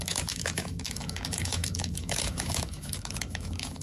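Foil wrapper of a Pokémon card booster pack crinkling in the hands as it is handled and worked open, a run of irregular crackles.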